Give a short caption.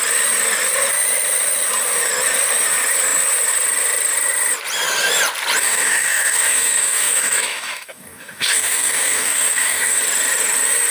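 Radio-controlled truck's electric motor whining at full throttle as the truck churns through a mud pit.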